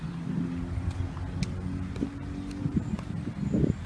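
Low, steady engine hum of a car running close by, its pitch holding with small steps, and a dull thump near the end.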